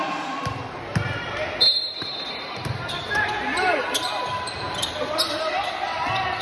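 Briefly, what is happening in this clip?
Basketball bouncing on a gym court amid many voices from players and crowd, echoing in a large hall.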